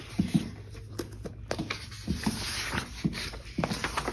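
Pages of a large paperback instructor's guide being turned by hand: a series of short paper flicks and rustles, with a longer sliding rustle about two to three seconds in.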